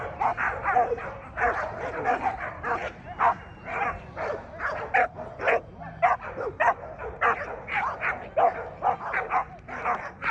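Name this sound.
dog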